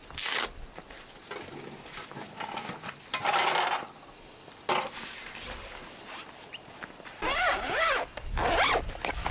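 A zipper pulled in several short strokes, with a longer stretch of pulling about eight seconds in.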